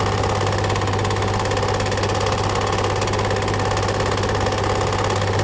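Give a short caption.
Steady, fast mechanical clatter over a constant low hum, running evenly without change.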